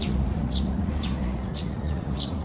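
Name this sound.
bird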